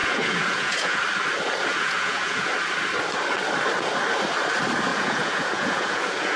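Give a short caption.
Steady outdoor hiss of background ambience.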